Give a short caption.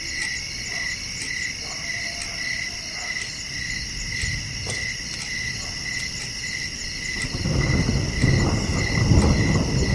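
Crickets chirping: a steady, high, pulsing trill that keeps up without a break.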